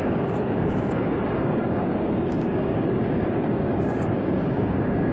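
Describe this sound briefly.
Boeing KC-135 Stratotanker turbofan jet engines at takeoff power: a loud, steady jet roar with a faint whine, as the tankers roll down the runway and climb away.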